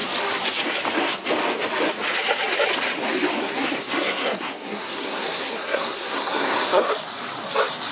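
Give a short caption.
Water spraying and splashing over a car's engine bay as cleaning chemicals are rinsed off, an uneven spattering hiss that rises and falls as the spray moves.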